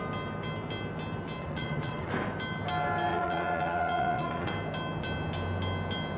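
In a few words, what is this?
train horn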